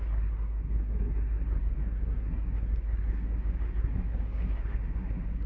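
Ford truck's engine idling with a steady low rumble, heard from inside the cab.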